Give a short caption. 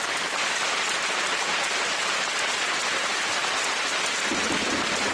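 Stadium crowd applauding, a dense, steady clapping.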